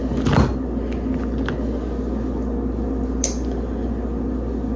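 Wet handling sounds of sauce-covered seafood being dipped and pulled apart by hand, with one sharp click about half a second in and a fainter one past the middle.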